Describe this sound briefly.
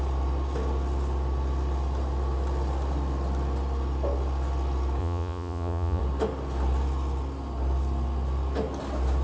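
Excavator's diesel engine running with a steady low rumble, with occasional sharp knocks and cracks of demolition debris.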